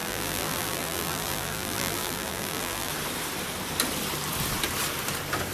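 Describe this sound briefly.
A boat's outboard motor running steadily under way, with wind and water noise rushing past.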